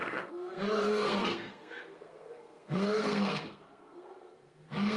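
Male lion roaring in a series of short grunting calls about two seconds apart, each arching up and down in pitch, with a breathy sound at the start.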